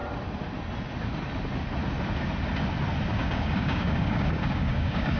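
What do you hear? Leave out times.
A freight train's diesel locomotive horn sounds three blasts.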